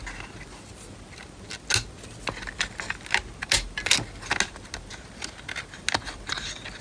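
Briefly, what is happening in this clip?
Irregular sharp clicks and taps of small plastic and metal parts: the main circuit board of a Sony TCM-450 cassette recorder being handled and pressed back into its frame.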